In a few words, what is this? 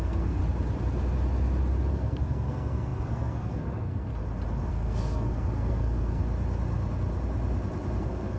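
truck engine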